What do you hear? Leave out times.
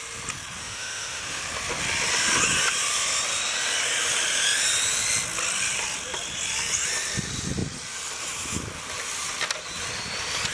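Radio-controlled model cars racing, their motors whining in pitch that rises and falls as they speed up, slow for turns and pass by, several at once.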